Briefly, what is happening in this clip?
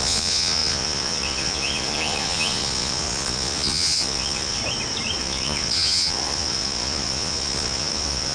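Insects singing a steady high-pitched drone, with faint small chirps and four short rushing noises spread through it.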